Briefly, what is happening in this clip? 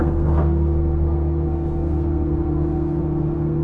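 Interior sound of a Hitachi-built Tokyo Monorail Series 1000 car: a steady hum of several low tones from the car's equipment.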